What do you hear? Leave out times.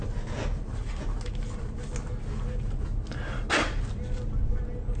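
Gloved hands slipping a trading card into a clear plastic card holder: soft plastic-on-plastic rubbing and rustling.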